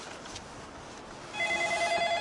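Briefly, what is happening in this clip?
Telephone ringing.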